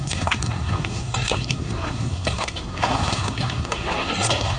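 Scattered crackling and rustling of mandarin leaves and stems as a sugar mandarin is broken off the branch and handled, over a low steady rumble.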